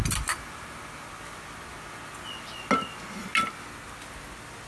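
Brief rumbling handling noise, then two sharp ringing clinks of china or glass against a hard surface, about two-thirds of a second apart.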